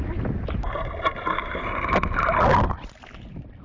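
Steady low wind rumble on the microphone aboard a boat, with a loud high whining squeal starting about a second in and cutting off near three seconds.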